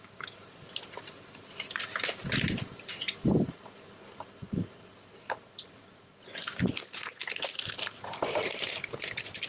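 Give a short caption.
A block of cheese being grated on a stainless-steel box grater: uneven rasping strokes, with a couple of short pauses.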